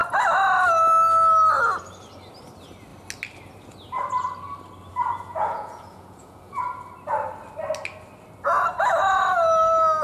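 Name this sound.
rooster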